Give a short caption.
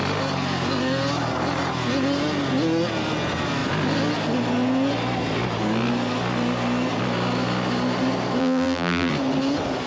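Dirt bike engines being ridden hard, revving up and down so the pitch rises and falls again and again. In the later part two engines are heard at once, their pitches crossing.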